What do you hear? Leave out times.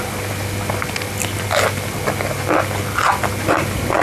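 Close-miked chewing and mouth sounds of a person eating rice and paneer curry by hand.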